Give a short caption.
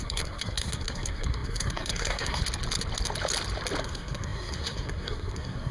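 Water splashing and lapping beside a kayak, with wind rumbling on the microphone and scattered light clicks.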